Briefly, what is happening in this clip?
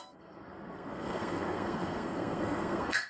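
Three sharp clinks of glass and dishes knocking together while salad is served from a glass bowl.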